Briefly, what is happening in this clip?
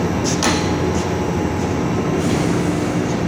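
Carpet emboss printing machine running with a steady hum.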